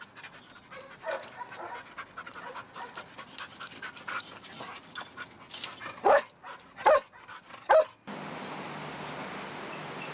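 Search-and-rescue dog panting in the rubble, then barking three times about five and a half seconds in, the alert that it has found the hidden person. Steady background noise follows after a cut.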